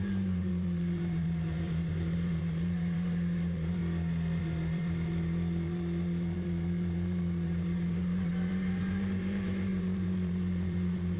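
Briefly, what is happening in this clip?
Kawasaki ZX-6RR's 600 cc inline-four engine ridden slowly at low, steady revs.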